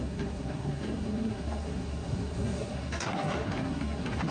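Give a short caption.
Excavator engine running steadily under a string of irregular metallic clanks and knocks.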